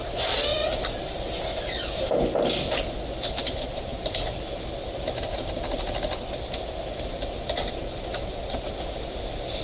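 Computer keyboard typing in scattered, irregular keystrokes, with a louder double knock about two and a half seconds in.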